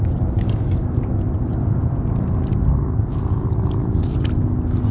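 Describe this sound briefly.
A motor running with a steady low rumble and hum.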